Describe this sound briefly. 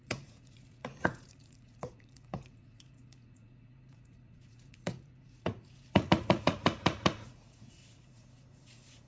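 A wooden spoon stirring beef liver in sauce in a nonstick pan and knocking against the pan: scattered knocks.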